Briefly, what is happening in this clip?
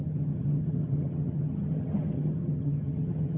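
City street traffic.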